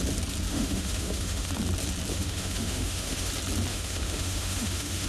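Steady driving noise heard inside a moving car's cabin in heavy rain: tyres on a wet road and rain on the windshield, over a low engine and road rumble.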